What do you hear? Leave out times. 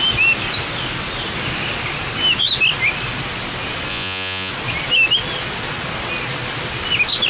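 Steady light rain falling on forest foliage.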